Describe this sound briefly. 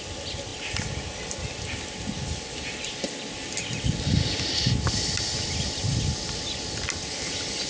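Birds calling.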